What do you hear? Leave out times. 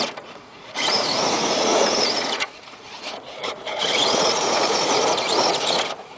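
Radio-controlled scale crawler truck's motor and gears whining high-pitched in bursts as the throttle is worked, rising and dropping off, with short pauses between runs while it climbs a loose rock pile.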